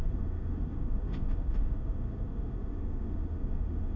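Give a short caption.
Steady low road and engine rumble inside a moving ambulance's cabin.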